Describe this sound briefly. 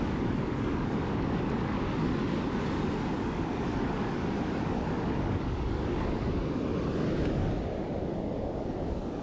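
Surf washing up the beach and foaming around the feet in the shallows, a continuous rushing that swells and eases, with wind rumbling on the microphone.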